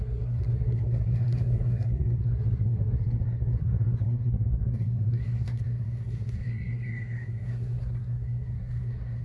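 Pickup truck engine idling steadily, a deep even hum.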